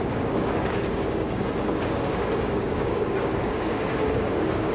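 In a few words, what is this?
nail making machine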